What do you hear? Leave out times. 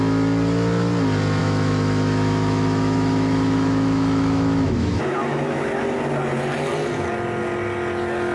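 Drag-racing V8 engines revving in short pieces, the loudest a 1964 Chevelle Malibu SS's 421 cubic-inch small-block V8 at wide-open throttle on a pass.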